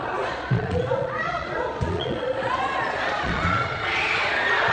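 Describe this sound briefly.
Volleyball rally in a school gymnasium: several dull thumps of the ball and players on the hardwood floor over a murmur of student voices.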